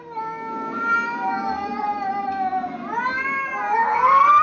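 Angry domestic cat yowling in two long, drawn-out wails: the first slowly falls in pitch, the second is louder and rises then falls near the end.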